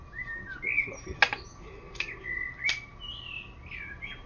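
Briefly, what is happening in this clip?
A songbird singing a varied run of short chirping phrases.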